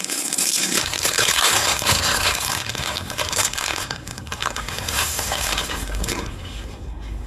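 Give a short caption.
Clear plastic packaging bag crinkling and tearing as hands work it open, a slow, fiddly job.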